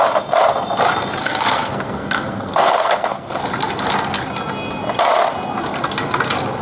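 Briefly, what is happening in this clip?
Land snail shells clattering and grinding against each other and against a metal basin as gloved hands rub them clean in water, with some splashing.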